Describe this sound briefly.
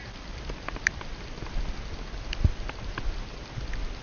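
Scattered raindrops ticking irregularly, a few with a short ring, over a faint hiss of rain. Now and then there are low dull thumps of the camera being carried through wet grass.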